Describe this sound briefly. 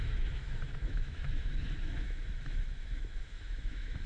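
Wind buffeting the microphone as a snowboard rides down a snow slope.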